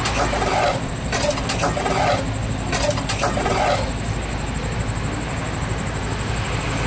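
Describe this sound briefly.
Hand-operated lever water pump being worked.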